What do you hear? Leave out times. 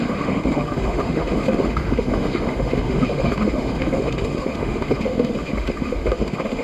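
Scuba diver breathing through a regulator underwater.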